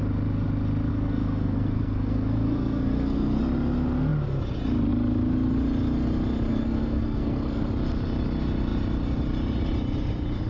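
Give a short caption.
ATV engine running under way, heard close up from on board the moving quad.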